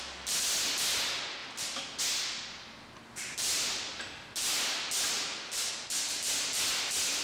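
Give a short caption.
Violin played percussively with hard, scratchy bow strikes.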